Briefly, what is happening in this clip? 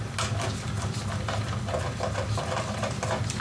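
Ratchet clicking in quick runs of short ticks as it backs out an 8mm screw on a motorcycle's countershaft sprocket cover, over a steady low hum.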